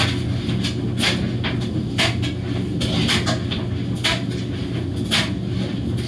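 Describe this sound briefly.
Steady low room hum with faint, sharp clicks.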